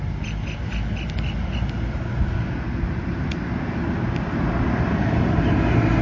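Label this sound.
engine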